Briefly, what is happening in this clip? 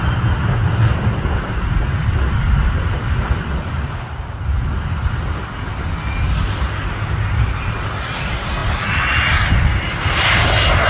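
Twin-engine business jet on final approach passing low overhead.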